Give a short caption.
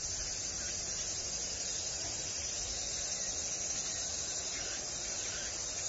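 Steady, high-pitched chorus of insects such as crickets.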